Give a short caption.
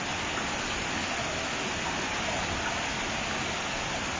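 A waterfall: water falling steadily onto rocks, a constant rushing hiss with no change in rhythm.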